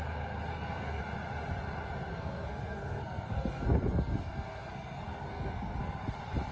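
Steady drone of a John Deere self-propelled forage harvester working the field alongside a tractor and trailer, a constant engine hum with a high machine whine. From about three and a half seconds in, gusts of wind rumble on the microphone.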